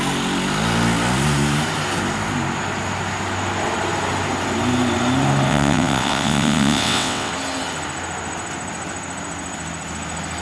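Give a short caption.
Suzuki A100's small two-stroke single-cylinder engine running as the motorcycle rides around, its pitch rising again and again as it accelerates through the gears.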